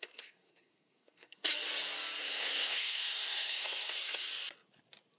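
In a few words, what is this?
miter saw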